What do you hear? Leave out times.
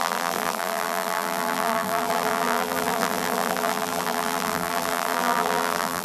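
Bugs 3 quadcopter's brushless motors and propellers running in flight, picked up by a camera mounted directly beneath them: a steady, many-toned buzz whose pitch shifts a few times as the motors change speed.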